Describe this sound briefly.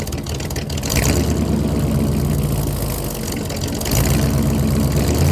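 1986 Chevrolet C-10 pickup's engine idling as it warms up after a cold start, with vapour coming from the tailpipe.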